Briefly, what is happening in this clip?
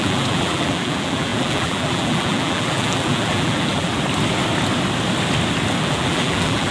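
Steady rushing of a fast-flowing, muddy river, an even water noise with no pauses.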